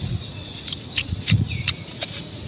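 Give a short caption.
Forest ambience: a steady high insect-like hum.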